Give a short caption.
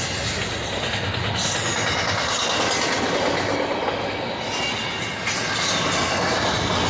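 Double-stack intermodal well cars rolling past.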